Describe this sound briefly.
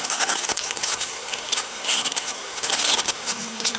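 Edge beveler (a No. 3 Craft Tool edger) shaving the edges of veg-tan leather, a run of quick, faint scraping strokes.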